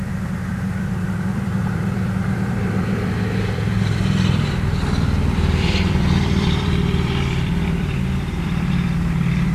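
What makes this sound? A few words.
diesel locomotive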